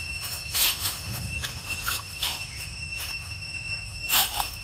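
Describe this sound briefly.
Scattered short crackles and rustles of dry leaves as a macaque moves over leaf litter and handles a mango.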